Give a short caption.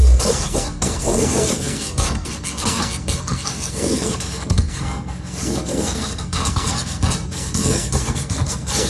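Chisel-tip marker scratching across drawing paper in quick, irregular looping strokes.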